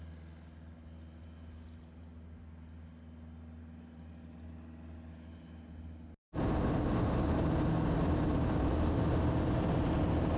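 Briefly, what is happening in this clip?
A single-engine bush plane taking off and passing low overhead.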